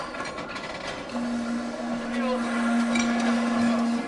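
Soundtrack of a film scene: background sound with a steady low tone that comes in about one and a half seconds in and holds.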